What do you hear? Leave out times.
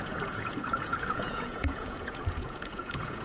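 Underwater ambient sound picked up through a camera's housing.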